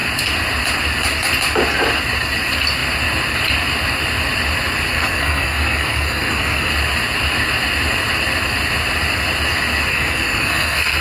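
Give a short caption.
Steady background hiss and low hum of a room.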